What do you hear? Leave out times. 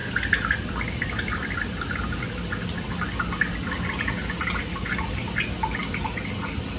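Juice trickling in a thin stream from a bottle's pour spout into a small shot glass.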